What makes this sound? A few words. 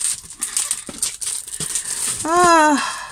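plastic wrapping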